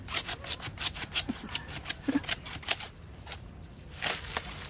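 Dry bamboo leaves and sheaths crackling and snapping as bamboo shoots are harvested with a machete: a quick irregular run of sharp crackles, thinning out after about three seconds.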